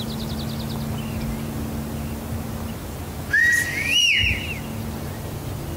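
A short whistle about three and a half seconds in: a rising note, then a few quick up-and-down notes. Before it, a single footstep on gravel near the start.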